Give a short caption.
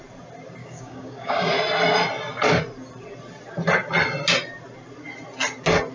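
Baking pans and a small container handled on a kitchen counter.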